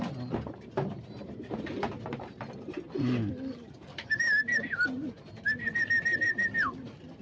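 Racing pigeons cooing among light knocks and clatter, then, about halfway in, a man whistles three times: a held, trilling note that drops away at the end of each. It is his call to the young birds that feed is coming.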